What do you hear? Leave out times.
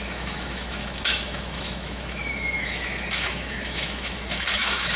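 Dry, papery garlic skins crinkling and rustling as fingers peel them off a whole garlic bulb, in irregular bursts with a few sharper crackles.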